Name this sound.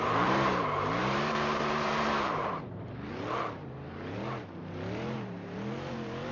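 race car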